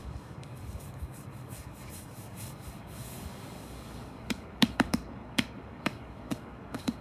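A quiet stretch, then about ten sharp, irregularly spaced clicks over the last three seconds.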